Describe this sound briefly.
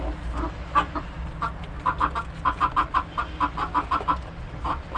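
Chickens clucking in repeated quick runs of short notes, with some higher calls, and sharp ticks of beaks pecking at a metal feed tray, over a steady low rumble.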